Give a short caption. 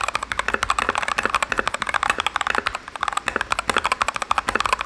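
Continuous typing on an NK65 mechanical keyboard with lubed NK Silk Emerald linear switches and PBT XDA-profile keycaps.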